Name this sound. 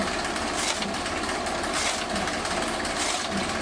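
chaff cutter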